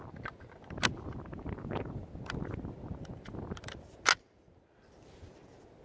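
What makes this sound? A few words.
rifle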